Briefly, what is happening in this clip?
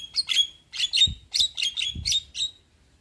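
Javan myna singing a long, rapid run of chattering notes, clicks and short whistled glides.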